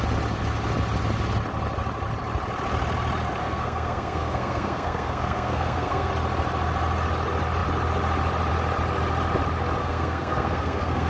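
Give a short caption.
Swaraj 735 FE tractor's three-cylinder diesel engine running while the tractor is driven, heard from the driver's seat.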